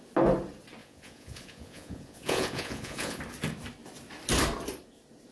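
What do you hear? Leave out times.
Knocks and bumps of someone moving about a room.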